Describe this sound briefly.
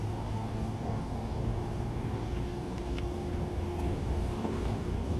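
Steady low hum of a distant engine running, with a couple of faint held tones and no change in pitch.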